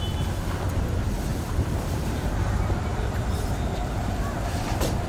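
Steady street traffic noise: an even low rumble of passing vehicles, with a short click about four and a half seconds in.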